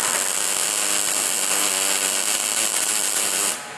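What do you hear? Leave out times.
MIG welding arc from a Jasic MIG 160 synergic welder running fillet welds on 2 mm steel.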